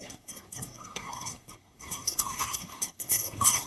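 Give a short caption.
Glass and metal bangles clinking together and against steel bowls as rice paste is scraped out by hand and poured into the greens.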